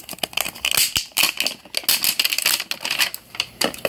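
Crinkly foil wrapper of a Ready2Robot blind capsule being torn and peeled off by hand, giving an irregular run of sharp crackles and snaps, the loudest about a second in.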